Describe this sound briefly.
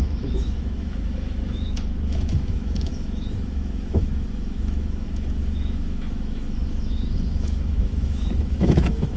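Steady low rumble and hum inside a car's cabin, as of the car idling.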